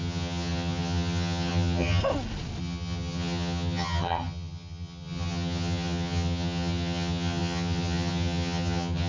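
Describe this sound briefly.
Heavy rain on a moving car's windshield and roof, heard from inside the car.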